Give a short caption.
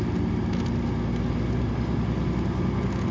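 Caterpillar C13 ACERT diesel engine of a 2006 MCI D4500CL coach running, heard from inside the bus: a steady low engine drone whose pitch shifts a little now and then, with sharp clicks and rattles scattered through it.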